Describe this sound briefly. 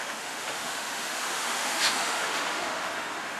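Car passing along a narrow street.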